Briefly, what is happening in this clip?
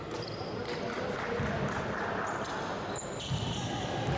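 A basketball bounced on a wooden gym floor at the free-throw line.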